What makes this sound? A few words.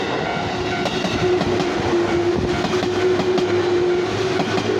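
train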